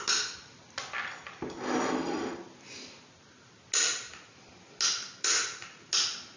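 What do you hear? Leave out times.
Cookie-press gun's plunger mechanism clicking with each squeeze as it pipes pastry cream.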